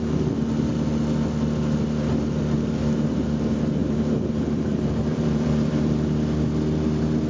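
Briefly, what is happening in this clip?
Outboard motor of a coaching launch running steadily at cruising pace alongside rowing shells.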